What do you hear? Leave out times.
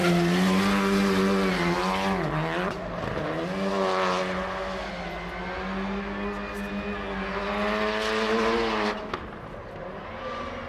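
Ford Fiesta rallycross car drifting, its engine held at high revs while the tyres squeal and skid on the asphalt.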